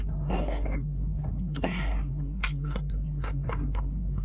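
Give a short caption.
Close-miked eating: chewing and crunching, with short crisp cracks of papad (pappadam) being broken and bitten scattered throughout. A steady low hum runs underneath.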